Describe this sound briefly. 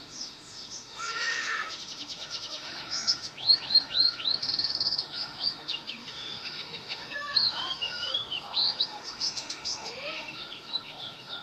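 White-eye (pleci) singing: loud, sharp, high-pitched chirps in separate bursts.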